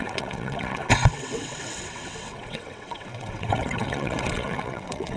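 Scuba diver breathing through a regulator underwater: a sharp hissing inhale about half a second in, then a longer rush of exhaled bubbles from about three and a half seconds in.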